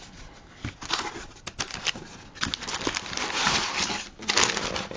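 Brown kraft packing paper crinkling and rustling as it is pulled out of a cardboard shipping box. It is faint at first and grows busier from about a second in.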